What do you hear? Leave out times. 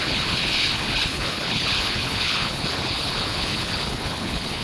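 Laser cutter's Raytools cutting head cutting 2 mm stainless steel sheet: a loud, steady hiss of the assist-gas jet through the nozzle, with brief surges.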